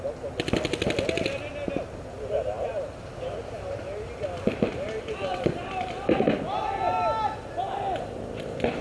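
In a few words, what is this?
paintball gun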